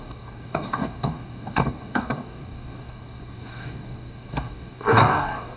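Light metallic clicks and knocks from handling a small bench vise and a thin steel hood latch, a quick cluster in the first half and one more click past the middle. Near the end comes a short breathy rush, the loudest sound.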